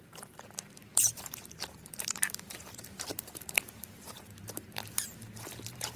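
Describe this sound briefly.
Slime being squeezed, pressed and stretched by hand, giving rapid sticky clicks, crackling pops and tearing sounds. The crackling comes in several stretches with brief silent breaks between them.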